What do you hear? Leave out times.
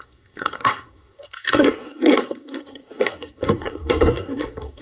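Dry chalk coated with wet clay paste being bitten and chewed close to the microphone: a run of loud, sharp crunches, with two short pauses.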